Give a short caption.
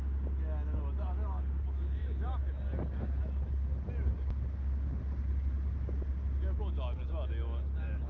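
A water taxi's engine running steadily under way, a constant low drone, with water rushing past the hull. People talk over it at times.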